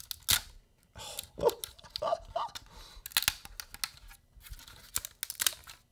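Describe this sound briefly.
Red PETG tree supports being snapped and pulled off a PLA 3D print by hand: an irregular run of sharp plastic cracks and snaps as the supports break away from the print.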